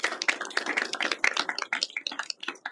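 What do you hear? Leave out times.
Audience applauding.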